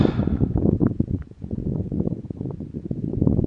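Wind buffeting the camera microphone in a snowstorm: a low, uneven rumble with irregular gusty bumps.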